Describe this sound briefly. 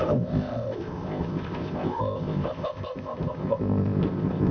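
Glacier ice front calving.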